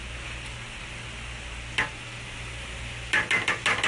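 A kitchen utensil clinking against a mixing bowl while adding Dijon mustard to a dressing: one click about two seconds in, then a quick run of clicks and taps near the end, over a low steady hum.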